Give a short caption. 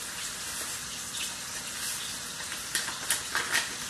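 A steady faint hiss.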